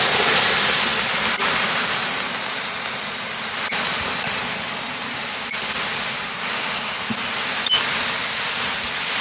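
Bourbon basting sauce sizzling as it hits a hot cast-iron griddle: a hiss that is strongest at the start and slowly dies away, with a few scattered sharp ticks.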